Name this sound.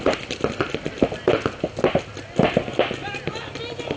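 paintball marker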